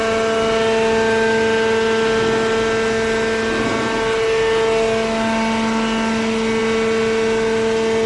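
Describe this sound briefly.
The hydraulic power unit of a waste-paper baler, an electric motor driving the hydraulic pump, running with a steady, even hum-whine on two pitches.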